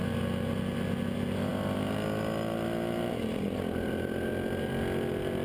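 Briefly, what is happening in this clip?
Small motorcycle engine running on the road, its pitch climbing several times and dropping back between, as with gear changes, over steady wind and tyre noise.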